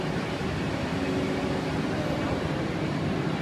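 Komatsu wheeled excavator's diesel engine running steadily while the hydraulic boom swings the bucket.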